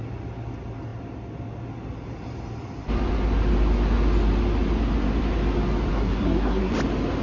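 Steady running noise inside a moving subway car. About three seconds in it cuts to a louder, steady low rumble with a faint constant hum from a station escalator, with a single click near the end.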